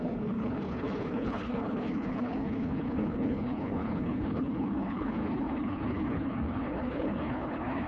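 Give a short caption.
Boeing F/A-18 Super Hornet's twin F414 turbofan engines running loud and steady as the jet manoeuvres overhead.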